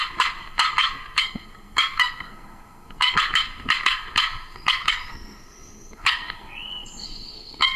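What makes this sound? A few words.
wild turkey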